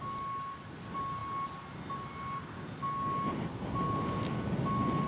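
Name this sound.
backup alarm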